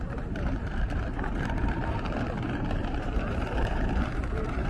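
Steady rumble of road traffic, with no single sharp event standing out.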